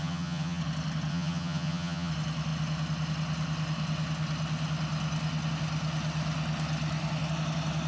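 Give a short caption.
John Deere tractor's diesel engine running steadily as it pulls a row-crop planter past. It grows louder as the tractor draws near.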